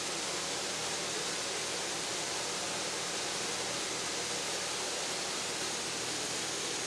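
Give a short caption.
High-pressure washer spray hissing steadily against a John Deere combine harvester's wheels and underside, with a low steady hum underneath.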